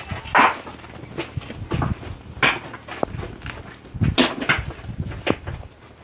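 Stones clacking against stones as rocks are picked up and tossed aside on a stony tent floor: four sharp knocks at uneven gaps, with quieter scuffs on gravel between them.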